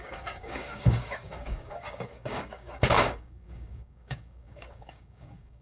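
Small objects rustling and clattering as they are handled and set down on a counter, with one loud sharp knock about halfway through and a few lighter clicks after it.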